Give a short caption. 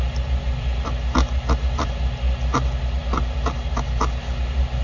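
Wooden-handled felting needle making small, light pokes into a tiny ball of black wool on a felt mat.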